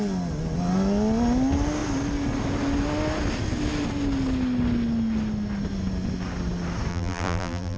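Motorcycle engine running at road speed, with wind rushing over the helmet microphone. The revs swing up and down in the first second, climb and hold for a few seconds, then slowly fall away.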